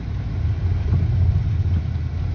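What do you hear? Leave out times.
Steady low rumble inside a taxi's cabin: engine and tyres on a wet city road.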